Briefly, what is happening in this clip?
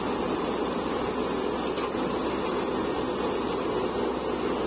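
Truck-mounted borewell drilling rig running steadily and loudly as its drill rod bores into the ground: the rig's engine and air compressor drone with a constant hiss over it.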